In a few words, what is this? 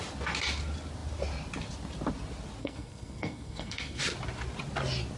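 footsteps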